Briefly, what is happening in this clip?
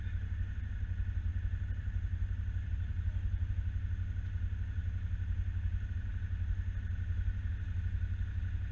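ATV engine idling steadily, heard close up through the camera mounted on the machine, with a deep pulsing rumble.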